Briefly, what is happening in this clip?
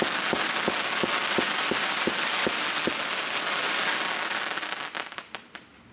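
A 43-shot firework cake firing.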